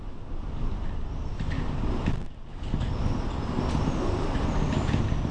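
Typhoon wind buffeting the building: a loud low rumble that swells and eases in gusts, with scattered rattles, and a brief lull about halfway through.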